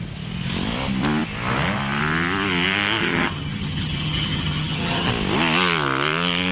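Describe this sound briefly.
A 2019 Honda CRF250R motocross bike's 250cc four-stroke engine being ridden hard. The revs climb and drop again and again with throttle and gear changes, about five rising and falling sweeps.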